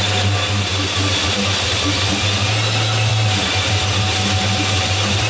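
Random orbital sander running steadily as it sands set filler smooth with a fine-grit disc, together with the hum of its hose-connected dust extractor.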